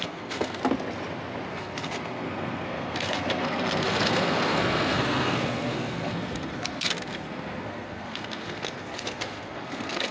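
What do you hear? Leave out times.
Food and kitchen things handled on a truck tailgate: irregular clicks, taps and knocks of plastic containers, a plastic cutting board and a tin can.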